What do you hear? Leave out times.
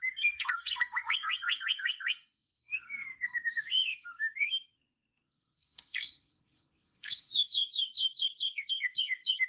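White-rumped shama singing vigorously in separate phrases: whistled slurring notes and long, fast trills of rapidly repeated notes, with short pauses between the phrases.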